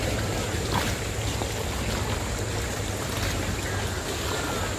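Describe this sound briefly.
Water lapping and trickling against the pontoons of an inflatable valley boat, a steady wash with a low hum underneath.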